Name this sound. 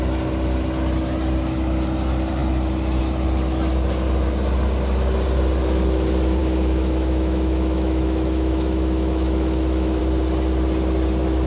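tractor thresher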